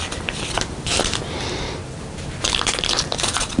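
Paper-backed iron-on fusible adhesive sheet crinkling as it is handled and cut with scissors, with scattered snips and a busier run of short crackly cuts in the last second or so.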